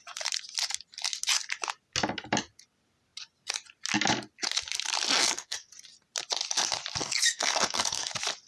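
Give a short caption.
A plastic-foil trading-card pack (2020 Panini Prestige football) being torn open by hand.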